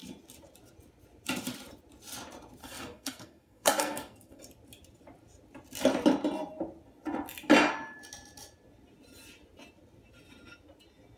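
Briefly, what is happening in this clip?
Tongue-and-groove pliers and loose parts clinking and knocking against a porcelain toilet tank and the tabletop while the old flush valve's nut is worked off: irregular clatter with sharp knocks.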